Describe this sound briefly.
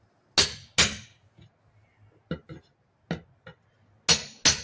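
Hammer striking a flat steel pry bar wedged between a riding lawn mower tire's bead and its steel rim: sharp metal-on-metal clinks in short bursts of two to four blows with pauses between, as the bar is worked around the rim to break the bead loose.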